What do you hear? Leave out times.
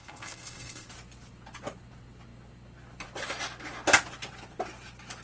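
Hands opening cardboard trading-card boxes and handling the wrapped packs: scattered rustles, taps and scrapes of cardboard and foil.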